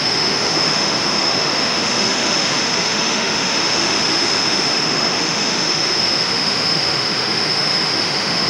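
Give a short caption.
Canadair CT-114 Tutor jet's turbojet engine running.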